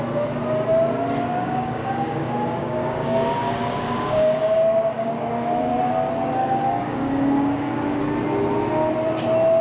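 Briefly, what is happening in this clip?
JR Kyushu 813 series electric train's inverter and traction motors whining as it accelerates away from a station.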